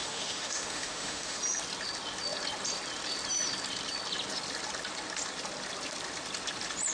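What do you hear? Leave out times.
A flock of small finches calling and twittering, with many short high chirps and a repeated short note scattered throughout, over a steady background hiss.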